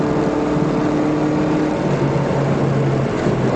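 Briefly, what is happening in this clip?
Mitsubishi race car's engine heard from inside the car over wind and road noise.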